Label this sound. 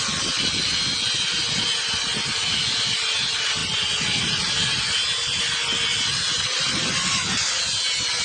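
power tool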